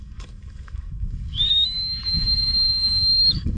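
A person whistling one loud, high note: it slides up briefly at the start, then holds steady for about two seconds, from about a second in. A low rumble runs underneath.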